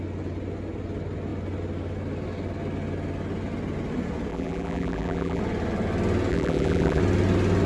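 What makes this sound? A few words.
diesel locomotive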